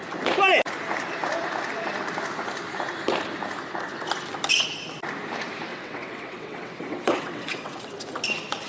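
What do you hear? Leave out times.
Table tennis rallies in a hall.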